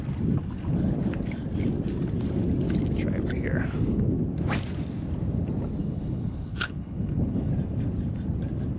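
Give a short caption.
Steady wind noise buffeting the microphone over choppy open water.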